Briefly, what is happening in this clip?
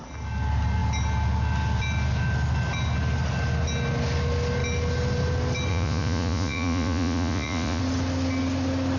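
AMT commuter train of bilevel coaches passing over a level crossing.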